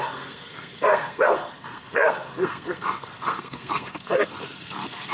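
A dog barking in a string of single barks spaced irregularly, louder in the first half and fainter toward the end.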